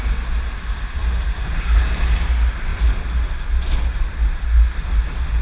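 Wind buffeting the microphone of a helmet-mounted GoPro on a moving bicycle: a loud, constantly fluttering low rumble over a steady hiss of air and road noise.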